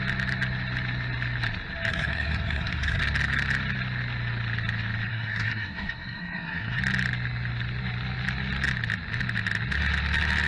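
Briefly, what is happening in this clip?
Motorcycle engine running under way.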